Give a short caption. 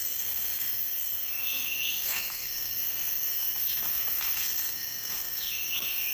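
Forest insect chorus: a steady, high-pitched drone of several layered pitches.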